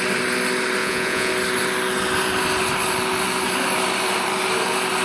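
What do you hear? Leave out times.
Jakadowski Pro X turbine of a large-scale EC-145 model helicopter running with the main and tail rotors turning on the ground: a high turbine whine over the rotor and drivetrain hum.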